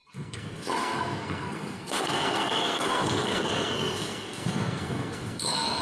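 Badminton rally on an indoor court: players' footsteps and shoe squeaks on the court floor with sharp racket hits, the hits about a second in, at about two seconds and near the end.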